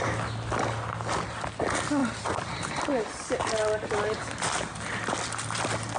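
Footsteps crunching through dry fallen leaves on a forest trail, with a faint voice in the background in the middle.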